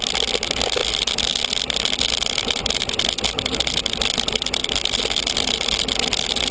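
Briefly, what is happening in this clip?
Steady rush of wind buffeting the camera microphone, mixed with the rumble and rattle of a mountain bike rolling over a dirt trail.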